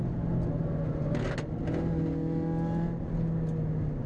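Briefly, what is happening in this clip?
Citroën Saxo VTS four-cylinder engine heard from inside the cabin, driven hard on a track.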